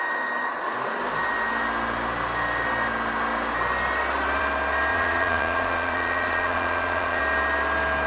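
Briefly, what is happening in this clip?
Engine-like drone running steadily.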